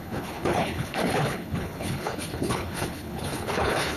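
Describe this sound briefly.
Cardboard box being opened by hand: flaps pulled back and the cardboard rustling and scraping in irregular bursts as a metal cooking pot is drawn out of it.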